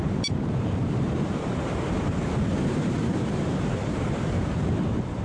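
Airflow rushing over the onboard action camera's microphone on an RC sailplane in gliding flight: a steady, loud wind rush with no motor. A brief click about half a second in.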